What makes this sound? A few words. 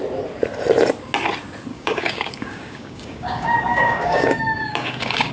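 rooster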